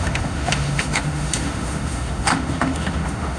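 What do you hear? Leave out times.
Sharp clicks and knocks of hard plastic and metal as a pump pressure controller is handled and fitted onto a water pump's threaded outlet.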